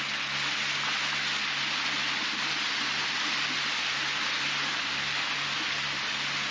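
Shallow surf on a sandy beach: small waves breaking and washing in and out, making a steady hiss with no distinct breaks.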